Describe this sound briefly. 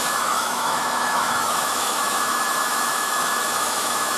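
1980s Black & Decker Stowaway travel hairdryer with its concentrator nozzle fitted, running steadily below its top setting: a rush of air with a thin, steady whine, the rush swelling and easing as the dryer is moved around the head.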